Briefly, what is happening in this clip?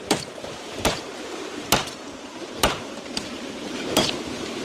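Machete chopping a dry branch.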